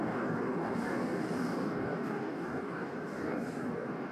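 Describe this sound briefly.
A passenger train running, heard from inside the carriage: a steady rumble with high, thin wheel squeals coming and going.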